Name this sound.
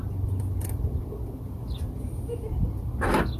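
background noise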